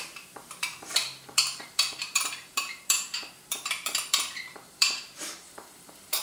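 A spoon scraping and tapping against a small glass bowl as thick yoghurt is scraped out into a pot: an irregular run of sharp clinks and scrapes, the loudest right at the start.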